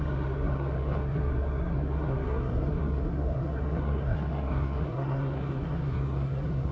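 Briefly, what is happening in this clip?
A vehicle engine running at a steady speed while on the move.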